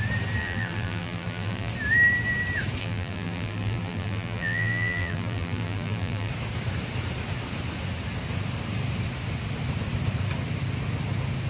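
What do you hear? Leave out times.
A high insect drone, broken by short gaps, runs throughout.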